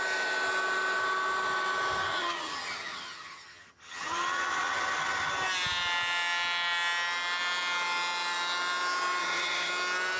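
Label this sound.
electric planer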